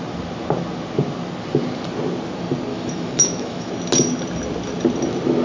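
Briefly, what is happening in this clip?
Light metallic clinks and knocks as a brass pump manifold is handled and pushed onto the plungers of a CAT pressure washer pump.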